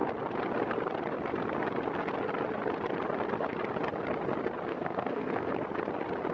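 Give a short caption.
40 cm Arno Xtreme Force Breeze VB40 fan running at its maximum speed setting, a steady rush of air blowing at about 40 km/h.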